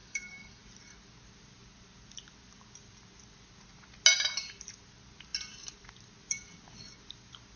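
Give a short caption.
Metal fork clinking and scraping against a ceramic plate several times.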